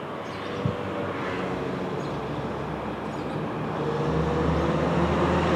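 Street traffic noise, with a vehicle engine growing louder about two thirds of the way through.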